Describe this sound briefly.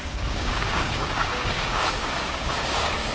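Wind rumbling on a camera microphone while skiing downhill, with the hiss of skis sliding over snow.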